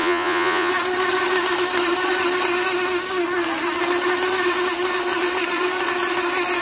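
Small electric gear motors of a homemade remote-controlled walking robot, running with a faint, steady hum.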